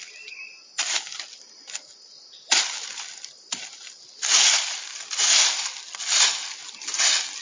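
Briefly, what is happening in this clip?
Dry fallen leaves on the forest floor crunching and rustling in a run of irregular crunches.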